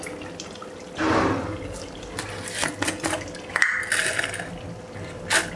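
Chicken pieces simmering in thick masala and ghee in a non-stick wok over low heat with no water added, bubbling and sizzling with irregular small pops. A brief louder rush comes about half a second in.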